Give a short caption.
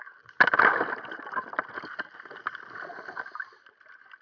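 Scuba diver's exhaled bubbles gurgling from the regulator, heard underwater.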